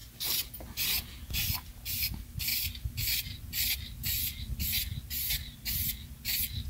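Fabric dye being worked onto car carpet in quick, regular hissing strokes, about two or three a second.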